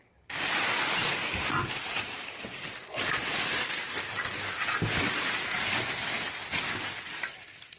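Thin plastic bag rustling and crinkling as a hand rummages through it, starting about half a second in and dying away near the end, with a few sharper knocks and crackles about two, three and five seconds in.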